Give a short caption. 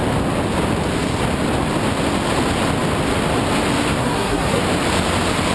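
Dual-sport dirt bike engine running under way at speed, its pitch shifting a little with the throttle, mixed with heavy wind noise on the camera microphone.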